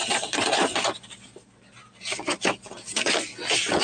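Paper rustling and crinkling as a folded letter is handled and unfolded: a run of short scratchy rustles, with a brief pause about halfway through.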